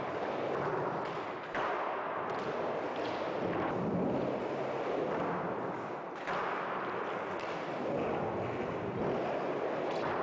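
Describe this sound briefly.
Skateboard on a plywood bank ramp: wheels rolling over the wood.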